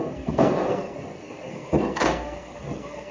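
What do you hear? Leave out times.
Handling noises close to the microphone: a series of irregular knocks and taps.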